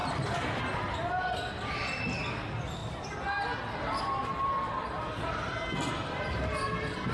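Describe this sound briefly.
A basketball bouncing on a hardwood court during play, with crowd and player voices throughout and scattered sharp knocks.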